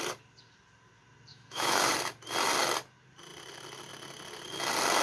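X2000 battery-powered mini reciprocating saw running with no blade fitted, its blade clamp stroking back and forth under the variable-speed trigger. Four short bursts, then a longer run that starts slow about three and a half seconds in and speeds up, louder, near the end.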